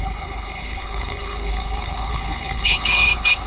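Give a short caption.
Motorcycle riding along a road, with its engine running under a heavy rumble of wind on the microphone.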